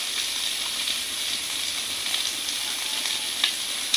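Salted fish frying in oil in a steel pan, a steady sizzle with a few sharp pops near the end.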